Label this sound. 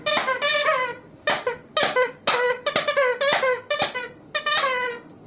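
squeaky toy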